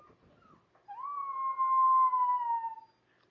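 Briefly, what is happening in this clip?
Half-dachshund, half-pug dog howling.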